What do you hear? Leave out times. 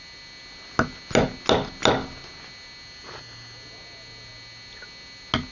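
A rawhide mallet striking a metal basketweave stamp into leather laid on a stone slab, setting each impression of the pattern. There are nine sharp taps in three bursts.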